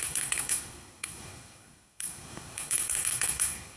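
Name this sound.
button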